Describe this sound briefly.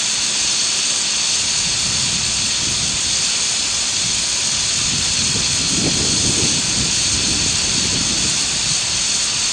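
Steady hiss of air escaping from a large 20.8R38 radial tractor tire as it slowly deflates.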